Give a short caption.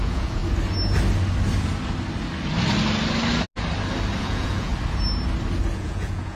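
Heavy vehicle rumble with a steady hiss.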